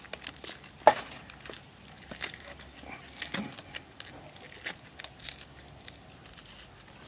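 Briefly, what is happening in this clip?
Crinkling, rustling handling noise with scattered sharp clicks and knocks as leaves are crumpled and pushed into the open ends of green bamboo tubes.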